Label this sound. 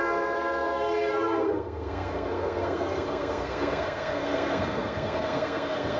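train horn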